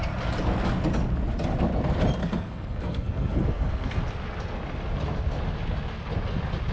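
A livestock trailer behind a Jeep, rattling and clanking with many irregular knocks over a steady low rumble.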